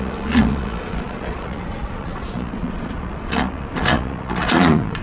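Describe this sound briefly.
Hand screwdriver turning out a screw and a loose metal bracket clicking and knocking against a cabinet's panels.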